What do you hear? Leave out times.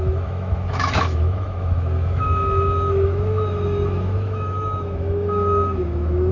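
CAT 226D3 skid steer's diesel engine running, its pitch rising and falling as it works, while its backup alarm sounds in short beeps of a steady high tone.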